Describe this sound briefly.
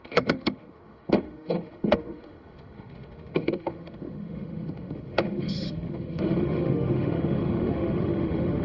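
Scattered sharp clicks and knocks from a stopped bicycle being handled.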